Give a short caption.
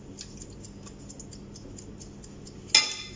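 Metal spoon clinking and scraping against a stainless saucepan, a foil tray and glass baking dishes in several short clusters, with a faint steady ticking underneath.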